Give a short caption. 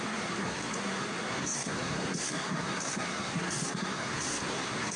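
Hand ratchet wrench clicking in short bursts over and over on its return strokes, tightening the V-band clamp on a stainless turbo manifold and turbine housing.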